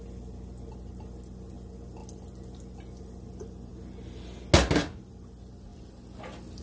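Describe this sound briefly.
White wine vinegar poured from a bottle into a stainless steel pan of sautéed mushrooms, over a steady low hum.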